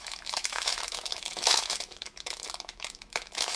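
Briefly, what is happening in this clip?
A plastic toy blind bag crinkling and crackling in the hands as it is squeezed and torn open, in a rapid, irregular string of rustles and small crackles.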